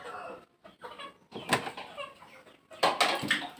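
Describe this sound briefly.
Domestic chickens clucking in the background.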